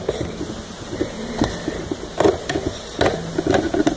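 Small plastic loom handled in the fingers, with rubber bands on its pegs: light scattered ticks and a few sharper clicks, about one and a half seconds in, near two and a half seconds and around three seconds.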